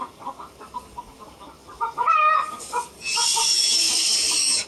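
Chickens clucking in short repeated notes. A loud, short rising squawk comes about two seconds in. A longer high-pitched sound follows from about three to four and a half seconds in.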